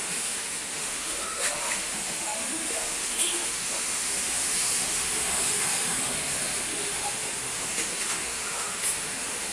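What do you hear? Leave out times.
Market kiosks burning in a large fire: a steady rushing crackle with a few sharp cracks, under people's voices calling and talking.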